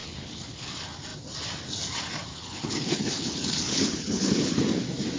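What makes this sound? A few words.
skis on snow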